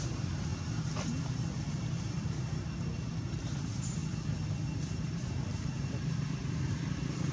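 A steady low background rumble at an even level, with a couple of faint clicks near the start and a brief high chirp about four seconds in.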